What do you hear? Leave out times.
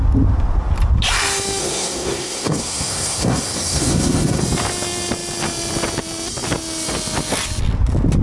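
Cordless drill boring into masonry, running in two long bursts with a short pause between, a steady motor whine under the grinding of the bit.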